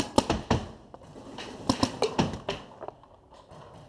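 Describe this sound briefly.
Paintball markers firing in short bursts and rapid strings of shots, with quieter pauses between the bursts.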